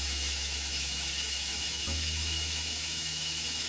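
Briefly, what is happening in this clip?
Steady low background hum under a constant hiss, the hum shifting a few times.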